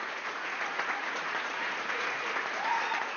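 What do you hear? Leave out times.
Audience applauding steadily, with scattered cheering shouts over the clapping.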